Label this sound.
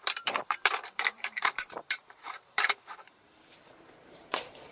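frying pan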